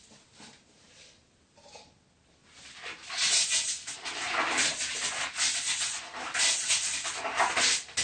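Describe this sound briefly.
Soapy water poured from a plastic tub into a toilet bowl.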